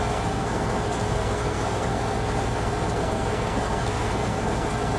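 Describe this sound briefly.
T-150K tractor's diesel engine idling steadily, a constant low rumble with a steady whine over it.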